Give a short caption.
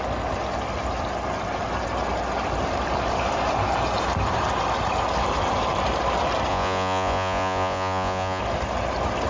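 Thick sauce bubbling steadily in a wide frying pan around a whole lamb leg, with sauce being spooned back over the meat.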